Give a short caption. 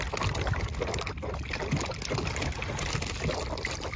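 Long-handled dip net being worked through seawater at the side of a boat, with water splashing and pattering off the mesh in many small drops.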